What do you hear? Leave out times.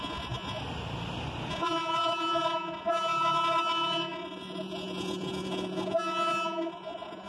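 Diesel locomotive's air horn sounding a series of steady chord blasts as the train approaches.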